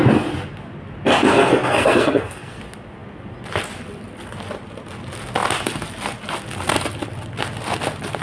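Plastic parcel wrapping crinkling and tearing as it is pulled open by hand, then scissors cutting through it in a run of short crackling snips in the second half.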